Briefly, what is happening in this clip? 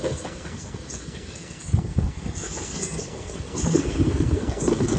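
Freight cars rolling past close by: steel wheels clacking over the rail joints over a steady rumble.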